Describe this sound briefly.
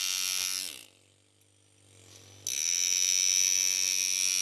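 Rebuilt foot-controlled air-driven hand engraver with a new piston and body tube.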